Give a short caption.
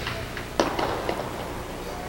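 Jai alai ball (pelota) cracking off the court's walls and floor during a rally, with echo in the big court. There are four sharp hits.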